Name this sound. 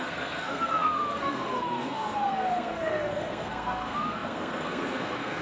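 siren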